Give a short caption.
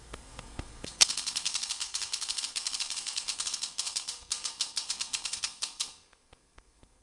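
A sharp click.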